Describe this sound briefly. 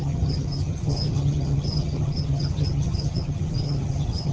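Steady low hum and rumble of a reef aquarium's running equipment and water.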